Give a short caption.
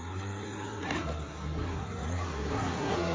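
Heavy diesel dump trucks driving past one after another, their engines loud and accelerating.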